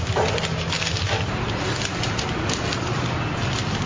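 Newspaper rustling and crinkling as it is pressed and tucked over the rim of a large aluminium biryani pot to seal it for dum cooking, over a steady low hum.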